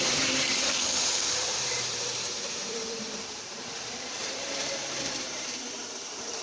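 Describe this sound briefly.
Model train running round the layout: an electric motor whine that wavers slightly in pitch.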